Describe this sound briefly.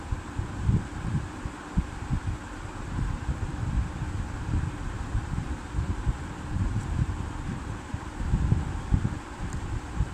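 Steady background hum and hiss with irregular low rumbling, like air moving across a microphone.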